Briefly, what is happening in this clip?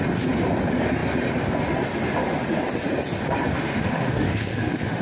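Heavily loaded freight train of open-top gondola wagons rolling past close by, the wheels clicking steadily over the rail joints with some wheel squeal, easing off slightly over the stretch.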